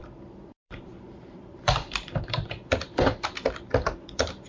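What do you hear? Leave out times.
Typing on a computer keyboard.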